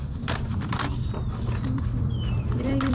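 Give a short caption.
Plastic CD jewel cases clacking against one another as they are flipped through one by one in a plastic basket, with many sharp clicks throughout.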